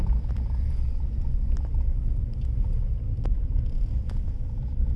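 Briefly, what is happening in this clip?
Steady low rumble of a car driving slowly over a rough gravel road, heard from inside the cabin, with scattered small knocks and rattles from the bumps and stones.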